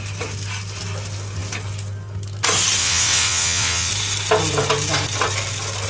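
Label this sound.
frying food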